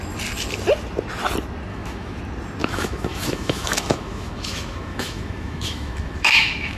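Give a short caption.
Pet gazelle eating dry lentils, with scattered light clicks and crunches.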